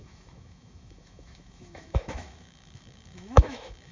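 Low handling rustle, then two sharp knocks about a second and a half apart, the second louder, with a brief voiced sound around the second knock.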